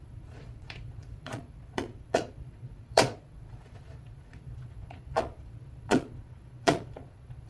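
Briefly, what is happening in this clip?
Thick purple slime being pressed, folded and squeezed by hand, giving a series of sharp, irregular pops and clicks with a few louder ones.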